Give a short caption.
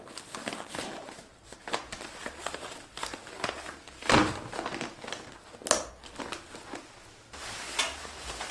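Plastic kimchi-making mat crinkling and rustling as it is folded up and tied, with many small crackles and a few louder handling knocks.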